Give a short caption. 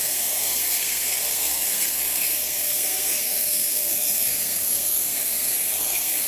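A few light clicks and rattles.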